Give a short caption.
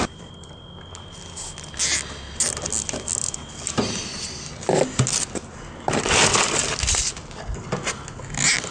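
Plastic zip ties being pulled tight with a ratcheting zip, fastening PEX radiant-heat tubing to rebar, amid scraping and rustling of hands on the tubing, in short scattered bursts.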